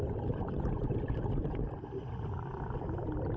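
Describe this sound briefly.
Steady underwater noise of water and a diver's breathing bubbles, picked up by a camera below the surface.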